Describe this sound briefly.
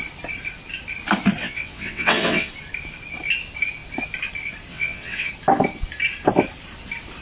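Thin wooden branches knocking and clattering against rock as they are handled and laid down, a handful of separate knocks. A continuous high chirping goes on behind them.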